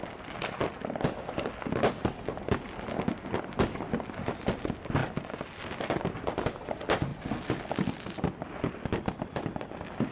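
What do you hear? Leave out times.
Many fireworks going off at once.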